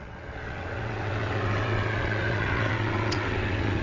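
Low, steady motor hum that swells over the first two seconds and then holds, with a faint small click about three seconds in.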